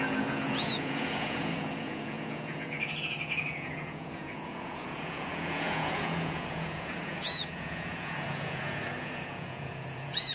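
A Van Hasselt's sunbird giving three short, sharp, high-pitched calls: one about half a second in, then two more near the end, about three seconds apart, with fainter chirps in between.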